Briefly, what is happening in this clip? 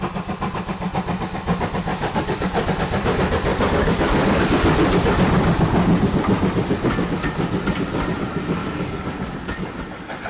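Model railway trains running past on the layout: a continuous rattle and rumble of wheels on track and small motors.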